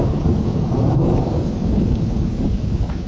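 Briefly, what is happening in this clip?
A rolling peal of thunder.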